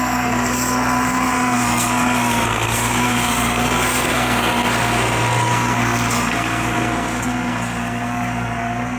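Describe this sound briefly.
Belarus 510 tractor's diesel engine running steadily under load as it pulls a tined cultivator through dry soil.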